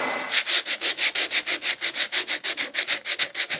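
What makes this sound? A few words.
hand sanding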